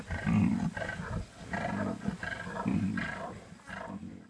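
Lions growling at a buffalo kill while they feed: a run of short, deep growls about a second apart, fading out near the end.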